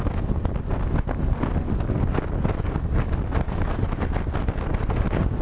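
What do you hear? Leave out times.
Wind rushing over the microphone of a motorcycle riding at road speed, with the bike's engine running steadily underneath. The noise is loud and even throughout, with no distinct knocks or changes.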